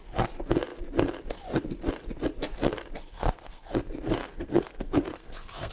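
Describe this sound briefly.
Hard crushed ice being bitten and chewed close to a clip-on microphone.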